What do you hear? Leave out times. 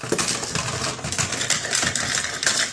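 Battery-powered Chubby Puppies toy puppy running on its plastic playset.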